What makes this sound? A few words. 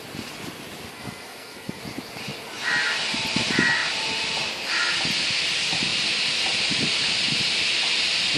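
bird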